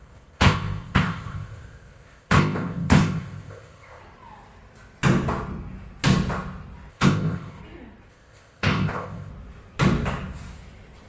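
Netball repeatedly thrown against a concrete block wall and caught: about ten sharp thuds roughly a second apart, some in quick pairs, each ringing out in the bare room.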